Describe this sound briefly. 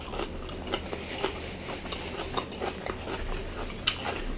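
A man chewing a mouthful of asparagus spears, with irregular crunches and mouth clicks.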